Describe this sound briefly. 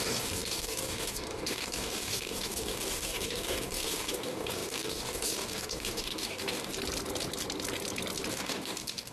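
Water running from the chrome lever faucet of a Drought Master water-generator barrel, a steady splashing stream.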